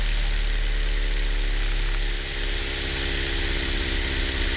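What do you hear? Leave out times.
Kitfox light aircraft's piston engine and propeller running steadily.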